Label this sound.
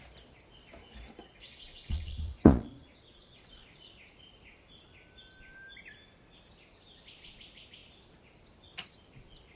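knocking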